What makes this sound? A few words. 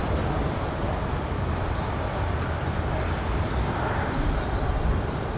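jet engine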